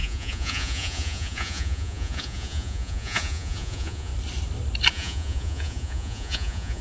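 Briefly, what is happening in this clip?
Scattered sharp snaps and clicks of perilla stalks being cut and handled during harvest, over a steady low rumble.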